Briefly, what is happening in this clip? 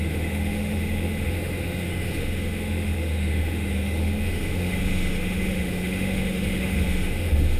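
Four-wheel drive's engine running steadily at low revs as it crawls over a rocky off-road track.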